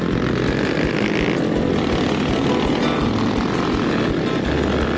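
Small motorcycle engines running steadily at cruising speed, heard from the moving bike, with heavy wind buffeting on the microphone.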